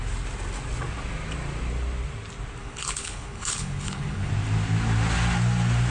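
Crunchy orange crackers being bitten, with two sharp crunches a little over halfway through, then chewing. A low hum builds near the end.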